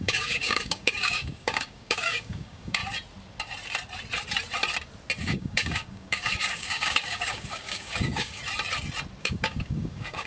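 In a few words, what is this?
ladle and pot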